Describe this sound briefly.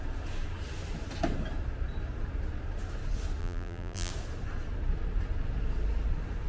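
Low, steady rumble of passing street traffic, with a few sharp clicks of utensils at the griddle.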